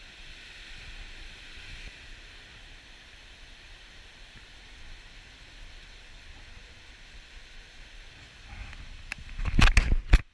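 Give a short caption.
Water pouring down a dam spillway and rushing into the pool below, a steady rush of falling water.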